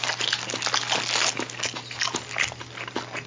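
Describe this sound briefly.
A person eating a burger: chewing and biting with wet mouth clicks, while the burger's paper wrapper crinkles in the hands.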